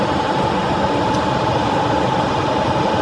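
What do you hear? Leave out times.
Solder fume extractor fan running steadily: an even rush of air with a constant mid-pitched whine.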